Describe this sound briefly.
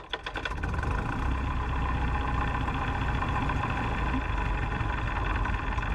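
Taylorcraft BC-12D's air-cooled flat-four engine catching just after a hand-prop start.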